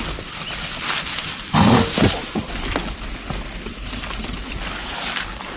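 Mountain bike tyres rolling and crunching over dry fallen leaves and dirt on a steep climb, with scattered small clicks and a short louder noise about one and a half seconds in.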